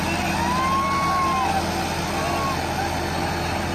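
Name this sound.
tractor engine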